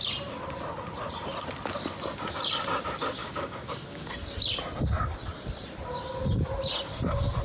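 A dog panting with its mouth open. A few short, high, falling chirps recur every couple of seconds, and there are some low thumps in the second half.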